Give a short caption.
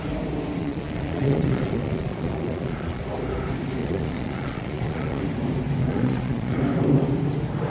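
Steady rush and splash of moving water in a garden koi pond.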